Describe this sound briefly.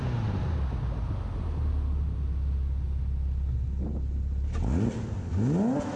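Porsche Cayman S 3.4-litre flat-six breathing through a SOUL Performance street exhaust, revving hard over and over, its pitch climbing and falling back with each pull.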